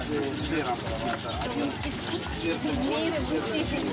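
Hand rubbing or sanding of a small handmade wobbler lure against an abrasive sheet, a continuous scratchy rubbing.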